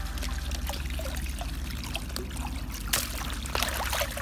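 Water pouring from a plastic pipe, trickling and splashing through a plastic basket into a plastic tub, with a sharper splash about three seconds in.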